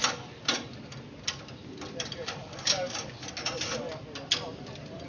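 Several sharp metallic clicks at irregular intervals: climbing carabiners and harness lanyard clips being handled and clipped.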